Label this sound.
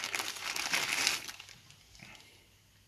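plastic bag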